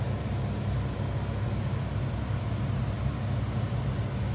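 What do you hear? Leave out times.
A steady low hum with a faint, thin high-pitched whine above it.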